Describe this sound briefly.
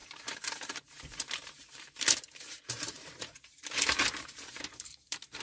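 Hands working small plastic model-kit parts: irregular clicks and snaps as pieces are pressed together, mixed with rustling of plastic and a few sharper knocks.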